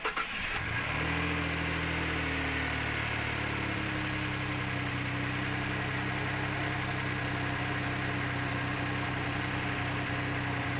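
Ford 3.5L EcoBoost twin-turbo V6 being cranked by its starter for about a second, then catching, flaring up and settling into a steady idle over the next few seconds. This is the first start after a high-pressure fuel pump replacement.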